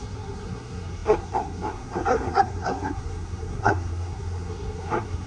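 A dog barking in short, quick yips: a fast run of about eight barks, then two single barks spaced a second or so apart.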